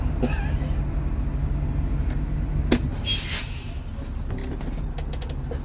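School bus engine idling steadily, heard from inside the bus. About halfway through comes a sharp click, then a short hiss of air from the air brakes.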